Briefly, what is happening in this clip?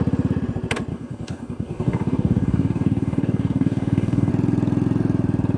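Motorcycle engine heard from on board, running along at a steady pace.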